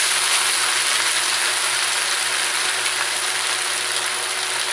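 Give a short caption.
Beef and broccoli stir-fry in sauce sizzling steadily in a nonstick wok as it nears done.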